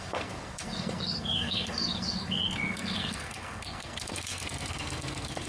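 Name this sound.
bird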